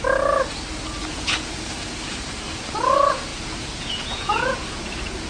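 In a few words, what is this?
animal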